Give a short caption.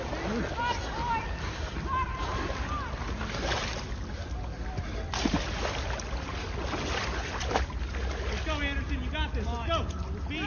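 Muddy water sloshing as a soldier crawls through a flooded trench, over a steady low rumble of wind on the microphone, with scattered distant shouts of encouragement.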